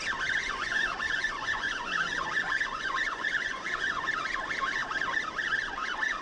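Penn Battle II 5000 spinning reel being cranked fast, its gears whirring in a rapid warbling tone that wavers up and down without a break as line is wound in against a hooked fish.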